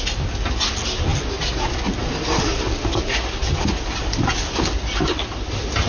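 Rustling and small irregular knocks of flower stems and leaves being handled and bound onto a long garland base, over a low steady hum.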